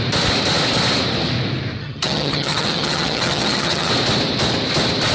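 Automatic gunfire in two long bursts, the first about two seconds long and the second, after a brief pause, running on for about three and a half seconds.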